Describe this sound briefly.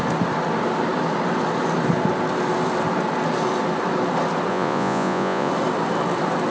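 Tuna-and-oat patties sizzling in sesame oil in a frying pan on a gas range, a steady hiss, with the faint steady hum of a commercial kitchen extractor hood under it.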